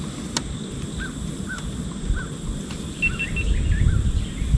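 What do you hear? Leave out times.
Riverside outdoor ambience.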